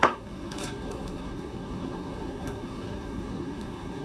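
Tableware clinking: one sharp clink just after the start, then a few faint light clicks, over a low steady hum.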